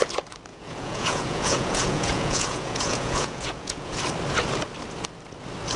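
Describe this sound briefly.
White spatula stirring wet cookie batter, eggs and vanilla being worked into creamed butter and sugar, in a stainless steel bowl: rapid, uneven scraping strokes against the metal.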